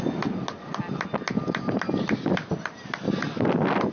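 Spray from a large lake fountain show falling back onto the water, with a rapid, even ticking of about four a second running through it.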